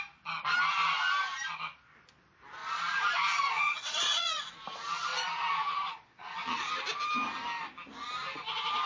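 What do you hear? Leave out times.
Several goats bleating over and over, about twenty loud, wavering calls nearly back to back, as the herd calls out for feed before feeding time.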